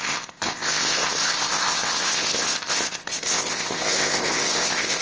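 Sealed plastic bags full of Lego pieces crinkling steadily as they are handled and pulled out of the box, with two brief pauses.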